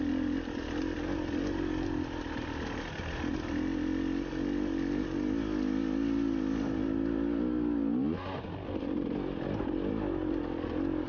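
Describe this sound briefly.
300 cc two-stroke enduro motorcycle being ridden off-road.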